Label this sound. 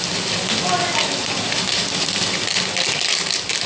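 frying food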